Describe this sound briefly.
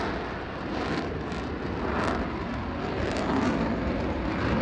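Jet aircraft engine roaring during a low fly-by display, swelling loud and fading back several times as the jet passes and turns over the field.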